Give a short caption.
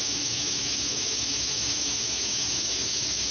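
A steady, even hiss with no distinct calls, starting and stopping abruptly.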